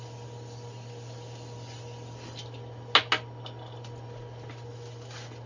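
Aerosol can of Pledge furniture polish spraying in a faint hiss for about three seconds, then two sharp knocks about half a second apart, over a steady low hum.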